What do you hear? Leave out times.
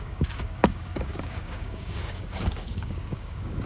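Snow brush sweeping snow off a car's body, with a few brief knocks and scrapes over a steady low rumble.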